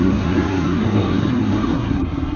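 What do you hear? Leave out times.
KTM EXC enduro motorcycle engine revving up and down under hard riding on a dirt track, heard close from the bike.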